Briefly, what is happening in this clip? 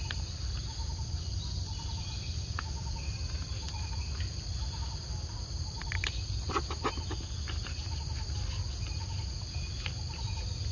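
Steady high-pitched insect chorus of crickets or cicadas over a low background rumble.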